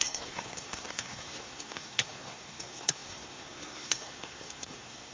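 Boots crunching and ski-pole tips tapping in snow on a climb on foot: faint, irregular clicks and crunches, a couple a second, a few sharper ones standing out.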